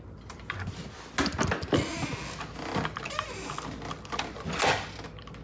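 Scattered clicks and knocks of a smart lock's exterior assembly being handled and fitted against the door, its cable pushed through past the deadbolt; a sharp knock about four and a half seconds in is the loudest.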